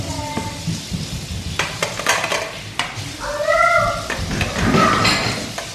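Wooden spoon knocking and scraping in a stainless steel pot while broccoli is scooped out and served, with repeated clicks and clunks. A short pitched cry, rising then falling, sounds about three and a half seconds in.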